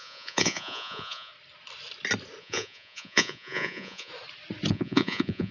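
Eating noodles from a bowl: slurping and chewing mouth sounds, with a metal spoon clicking against the bowl a few times.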